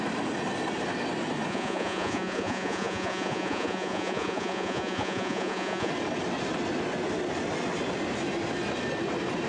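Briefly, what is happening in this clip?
Freight train cars rolling past, a loud, steady clatter of steel wheels on the rails.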